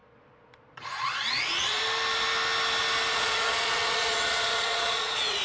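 Makita LS002GZ 40V cordless slide compound mitre saw with a 216 mm blade, switched on about half a second in. The motor and blade whine up to speed, run steadily for about three seconds, then wind down near the end as the trigger is released.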